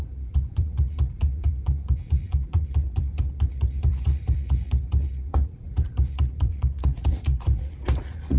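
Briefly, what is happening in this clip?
Small foam ink dauber pounced rapidly onto a stencil laid over shrink plastic on a table.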